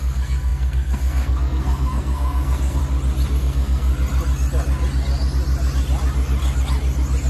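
Radio-controlled 4WD racing buggies running on a dirt track, their motors whining up and down in pitch as they race. Under them is a steady low throbbing hum, pulsing about seven times a second.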